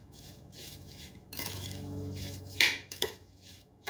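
Metal spoon stirring diced strawberries with sugar in a ceramic bowl, scraping and clinking against the bowl, with a sharper clink about three seconds in.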